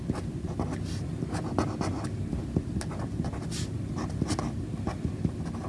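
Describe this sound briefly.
Felt-tip pen writing on paper: faint, irregular short scratches of the tip as letters are written, over a steady low hum.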